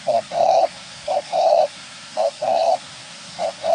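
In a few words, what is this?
dove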